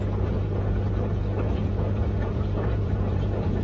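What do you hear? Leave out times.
Miele W1 front-loading washing machine running a cottons wash with a full load.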